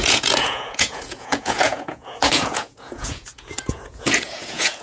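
A run of irregular sharp clicks and knocks, about a dozen, uneven in spacing and loudness, like hard objects being handled.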